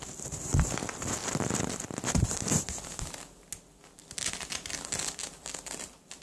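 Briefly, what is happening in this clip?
Scratchy rustling and scuffing as a ferret tussles with a person's trouser legs and a flat mop on a laminate floor.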